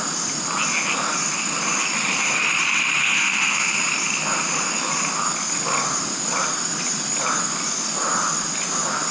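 Tropical rainforest insects trilling steadily in several high pitches, with a louder buzz swelling about two and a half seconds in and short calls repeating at irregular intervals below them. The sound cuts off suddenly just before the end.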